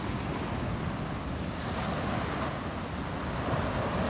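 Ocean surf breaking and washing up a sandy beach: a continuous rush of waves.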